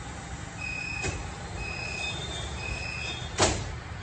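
Subway train doors closing: warning beeps repeat about once a second over the steady low rumble of the standing train, then the sliding doors shut with a thud about three and a half seconds in.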